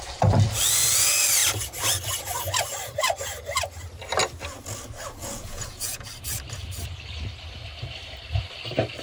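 Hacksaw cutting through a raw marrow bone clamped in a bench vise, in a run of short rasping strokes. Two sharp knocks come near the start.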